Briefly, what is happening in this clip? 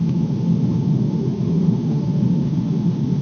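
Steady low rumble of an Airbus airliner's engines and airflow heard inside the cabin on final approach.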